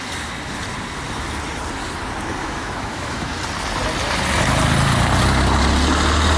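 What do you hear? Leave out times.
A motor vehicle passing on a wet cobblestone street.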